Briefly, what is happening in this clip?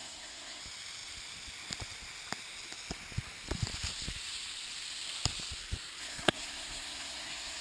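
Waterfall rushing, growing steadily louder as it is approached, with a few scattered sharp clicks.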